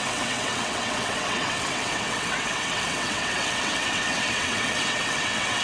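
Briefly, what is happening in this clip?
Steady hiss of steam from 0-6-0T tank locomotive No.1 'Lord Roberts', built by Neilson Reid in 1899, as it moves slowly into the platform, steam venting from its top and from its cylinder drain cocks.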